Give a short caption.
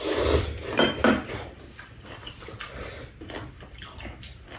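Two people eating ramen noodles: a burst of noodle slurping.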